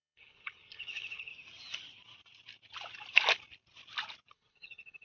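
Handling noise: rustling and several sharp knocks as a person walks through grass carrying a caught catfish, the loudest knock nearly three and a half seconds in. A small bird chirps in short, rapid trills at intervals behind it.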